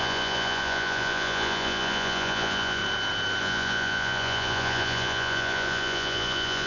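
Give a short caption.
Helicopter engine and rotor noise heard from inside the cabin during takeoff: a loud, steady running sound with a constant high whine over it.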